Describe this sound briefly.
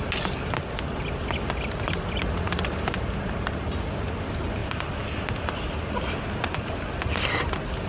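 Eating sounds: a spoon clicking and scraping on a plate, and mouth sounds of chewing, as scattered short clicks over a steady low outdoor background noise.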